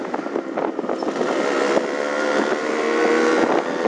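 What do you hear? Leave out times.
Two-stroke motorcycle engines running on the move, their pitch repeatedly rising and falling as they rev up and ease off.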